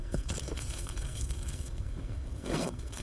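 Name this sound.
oil pastel drawing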